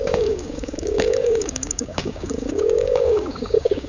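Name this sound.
pigeon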